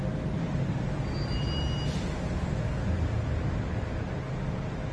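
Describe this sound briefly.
Concarril/Bombardier TE-95 light rail train running away from the platform: a steady low rumble that slowly fades as it recedes.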